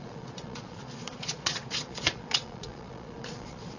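Oracle cards being drawn from the deck and laid down on a cloth-covered table: a scattered series of short card flicks and taps.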